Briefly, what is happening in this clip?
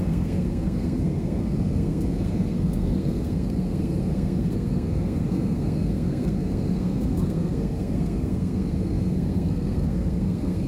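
Jet airliner cabin noise during the take-off run: a loud, steady low rumble of the engines and the rolling undercarriage, heard from a window seat over the wing.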